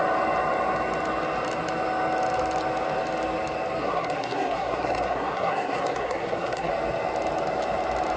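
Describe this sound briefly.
Model container train of double-stack well cars rolling past on the track, its wheels rattling and clattering over the rails under a steady whine.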